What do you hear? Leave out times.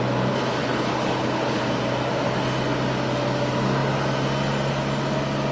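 Steady loud ramp noise of a pushback tug's engine and the Airbus A330-200's jet whine as the airliner is pushed back.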